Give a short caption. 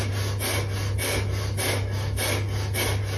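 Breath of fire.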